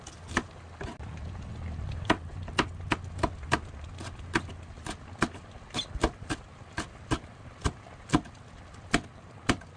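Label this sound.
knife chopping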